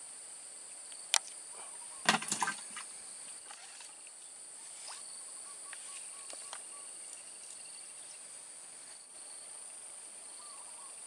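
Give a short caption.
Steady high-pitched drone of insects in a swampy plantation.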